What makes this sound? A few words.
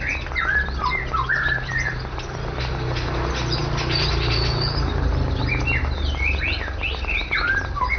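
songbird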